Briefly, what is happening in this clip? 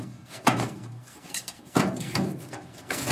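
Irregular knocks, clanks and scrapes of tools and metal parts as a hot water heater's cast aluminum and brass fittings are worked apart for scrap.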